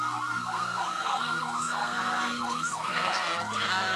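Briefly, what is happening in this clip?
A siren.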